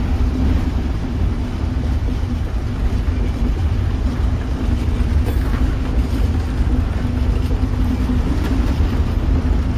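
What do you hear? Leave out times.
A long freight train of covered box wagons rolling past: a steady low rumble of wheels on rail with a constant low drone and faint scattered clicks, unchanging throughout.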